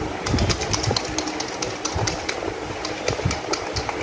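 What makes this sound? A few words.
monkey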